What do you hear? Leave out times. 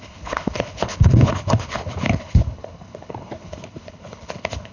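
Cotton cloth buffing wax to a mirror shine on a leather shoe. It starts as a faint, soft rubbing.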